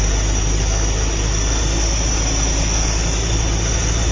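Truck's diesel engine running steadily while driving, heard from inside the cab as a steady low drone with road noise.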